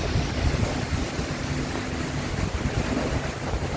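Strong storm wind rushing through trees, with heavy, irregular wind buffeting rumbling on the microphone.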